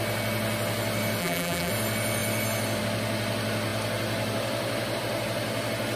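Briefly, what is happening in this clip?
A surface grinder runs with its wheel spinning steadily while a diamond dresser dresses the wheel face in fine passes, about a thousandth per pass.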